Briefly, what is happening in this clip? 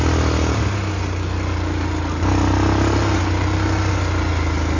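Off-road buggy engine running under way on a dirt trail, a steady drone whose pitch and loudness step up and down a few times as the throttle changes.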